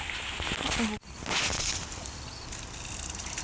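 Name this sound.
fishing net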